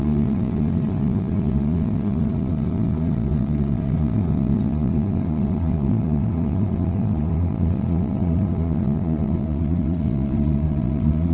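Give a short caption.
Steady cabin roar of a Boeing 777-300ER in descent, heard from a window seat by the wing: engine drone and airflow noise.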